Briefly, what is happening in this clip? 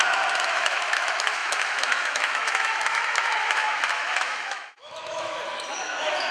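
Indoor futsal match sound in a sports hall: the ball being kicked and bouncing on the wooden court, with voices talking over the play.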